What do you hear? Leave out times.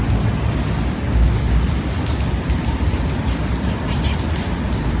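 Steady rain falling, with scattered single drops tapping.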